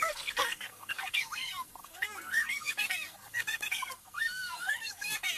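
Several children shrieking and squealing with excitement, high-pitched and overlapping, as a bundle of sparklers flares up.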